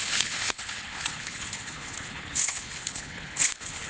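Dry bamboo leaves and thin stalks rustling and crackling in irregular bursts as someone pushes through a bamboo clump.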